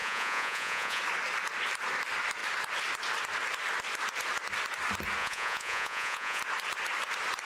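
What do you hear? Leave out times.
Audience applauding, one long unbroken round of clapping.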